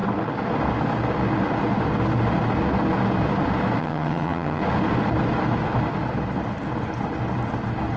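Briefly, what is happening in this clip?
Electric kettle heating water.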